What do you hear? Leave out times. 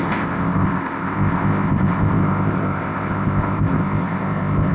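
Steady low hum and rumble with a constant low drone, like a running motor.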